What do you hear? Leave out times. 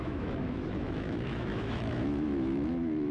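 Onboard sound of a Honda CRF450R four-stroke motocross bike racing flat out, its engine revving up and dropping back over and over as the rider shifts and throttles through turns and jumps, with other bikes racing close by.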